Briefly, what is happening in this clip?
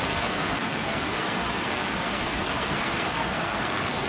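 Steady rush of surf as low waves break and wash up over wet sand.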